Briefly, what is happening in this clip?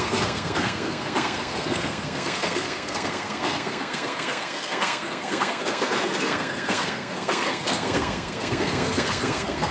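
Passenger coaches rolling past, their wheels clattering over the rail joints in a steady clickety-clack.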